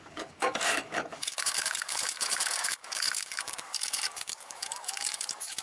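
Hand ratchet on a long socket extension clicking rapidly in quick bursts as it backs out 10 mm headlight-mounting bolts, with metal tool clinks and rubbing between strokes.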